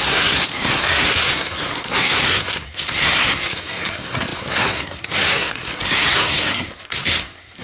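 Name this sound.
tarp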